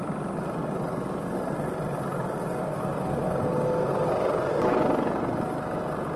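Twin-engine AC332 helicopter's rotor and engine noise, running steadily as it lifts off and hovers, swelling louder about four and a half seconds in and then easing back.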